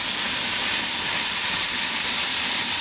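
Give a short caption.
Heisler geared steam locomotive No. 6 working past at close range.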